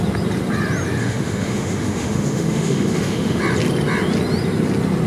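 Wetland ambience: a run of quick, faint, high chirps from small birds about half a second in, then a few scattered bird calls, over a steady low rumble.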